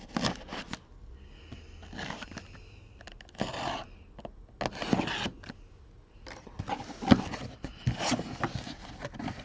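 A cardboard shipping case of hockey card boxes being opened by hand: the cardboard scrapes and tears in irregular bursts, with sharper clicks and knocks as the flaps are pulled up near the end.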